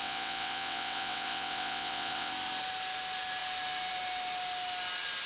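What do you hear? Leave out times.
3D-printed Tesla turbine with aluminium disks, driven by compressed air at 120 PSI, running at high speed: a loud hiss of rushing air with a high whine that slowly falls in pitch.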